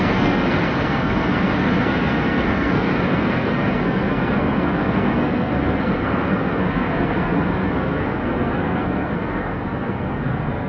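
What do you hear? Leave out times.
EMD SD60E diesel locomotive rumbling as it approaches.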